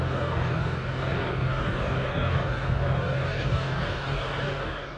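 Massey Ferguson 35 tractor engine running steadily under load as it pulls a four-furrow plough through the soil. The sound fades and cuts off near the end.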